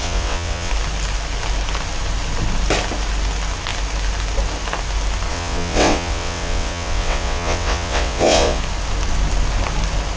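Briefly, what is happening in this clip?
Fried rice frying in a hammered aluminium kadai with a steady sizzle. A few sharp knocks of the metal ladle against the pan come through.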